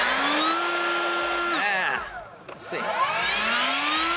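Kobalt 80V Max brushless cordless leaf blower (KHB400B) on speed setting three: the motor spins up with a rising whine and a rush of air, holds steady for about a second, winds down, then spins up again about two and a half seconds in and keeps running.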